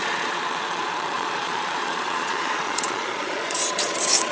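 Nylon zip tie being pulled tight, a few short ratcheting zips near the end, after a single click, over a steady engine hum.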